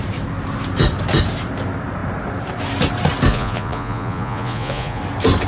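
School-bus lap belts being pulled out, jerked and let snap back into their retractors. This gives about six sharp clacks: a pair about half a second in, three in quick succession around two and a half seconds in, and one near the end. The jerk tests that each retractor locks, as it must in a sudden stop.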